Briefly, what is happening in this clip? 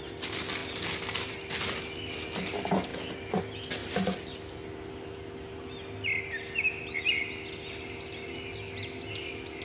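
A shoebox being handled and opened.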